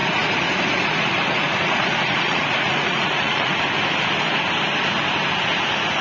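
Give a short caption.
Boeing 737 airliner's turbofan engines running as the jet taxis, a loud, steady rush of jet noise.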